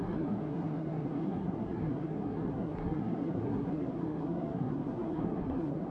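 Vimek 404 T3 small forestry harvester's engine running steadily under hydraulic load as its crane moves, heard from inside the cab, with a slight change in pitch near the end.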